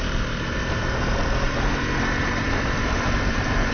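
Sport motorcycle engine pulling steadily in third gear as the bike speeds up, its note rising slightly, under a heavy rumble of wind over the helmet-mounted microphone.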